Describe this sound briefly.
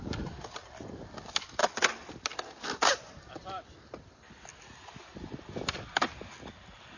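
Skateboard urethane wheels rolling on concrete, with sharp clacks of the board popping and landing at several points.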